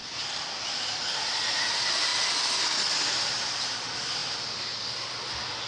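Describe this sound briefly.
Radio-controlled car driving on a concrete floor.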